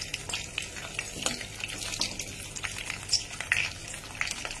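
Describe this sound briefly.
Kebab patties frying in hot oil in a nonstick pan, sizzling with frequent small pops and crackles; the patties are still a little icy from the fridge.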